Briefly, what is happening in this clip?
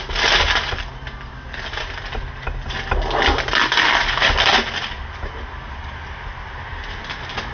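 A cardboard product box and its packing being opened and handled.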